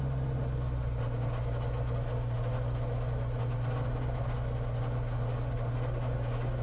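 An AR-1 autogyro's four-cylinder Rotax iS engine running steadily just after start, heard from inside the closed cockpit canopy.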